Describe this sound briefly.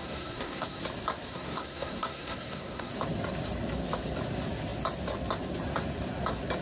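Stir-frying in a wok.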